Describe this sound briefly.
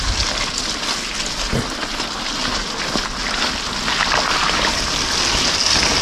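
Knobby bicycle tyres rolling through wet mud on a dirt road: a steady hiss with wind on the microphone and a few faint ticks.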